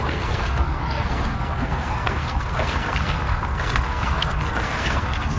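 Wind rumbling on the microphone over the steady wash of shallow sea water lapping at the shore.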